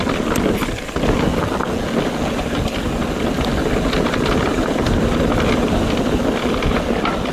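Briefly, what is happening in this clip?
Mountain bike riding over a rough dirt and stone trail: a steady rumble of tyres on the ground with frequent rattles and knocks from the bike.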